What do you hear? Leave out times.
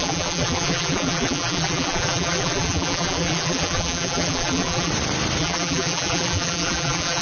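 Excell 3100 PSI gas pressure washer running steadily, its small engine's hum under a steady high hiss of the high-pressure spray striking concrete.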